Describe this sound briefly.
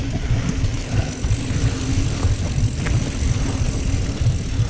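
Kona Honzo ST steel hardtail mountain bike being ridden along dirt singletrack. There is a steady rush of tyre and wind noise on the helmet or bike camera's microphone, and frequent rattles and knocks as the bike goes over rough ground.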